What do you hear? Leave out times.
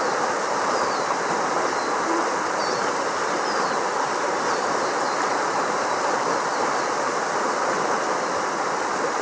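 River rapids rushing steadily over rocks, a constant even roar of white water. Faint high chirps come through now and then.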